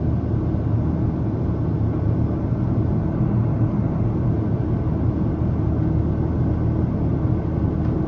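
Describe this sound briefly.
Steady cabin noise of an Airbus A330-900neo in flight: its Rolls-Royce Trent 7000 engines and the airflow make a constant low rumble with a faint steady hum in it.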